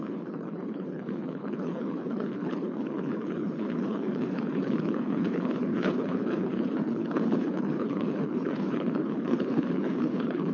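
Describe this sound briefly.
A car's road and engine noise heard from inside the moving car.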